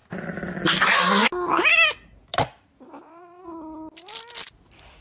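A chihuahua snarling harshly for the first two seconds, ending in a rising cry. From about three seconds in, a cat in a clear plastic cone gives one long, wavering meow.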